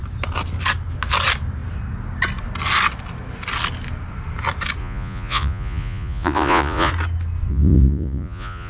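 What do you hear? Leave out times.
Small steel trowel scraping and pressing wet quick-setting cement into a patch at the base of a concrete step: a run of short, irregular scrapes over a low steady hum.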